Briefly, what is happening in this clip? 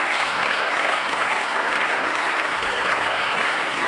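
Applause from members of a parliamentary chamber: many hands clapping in a steady, unbroken round.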